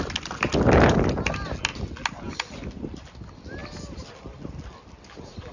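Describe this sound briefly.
Scattered clapping and sharp hand slaps as teammates high-five down a line, mixed with voices and chatter.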